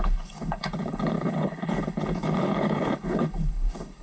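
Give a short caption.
Clicks and light rattling from the horn button and centre cap as they are worked by hand into a steering wheel's hub.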